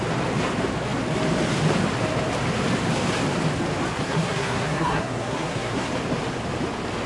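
Steady wind on the microphone over the wash of water and boats running on the waterway, an even rushing noise with no clear separate events.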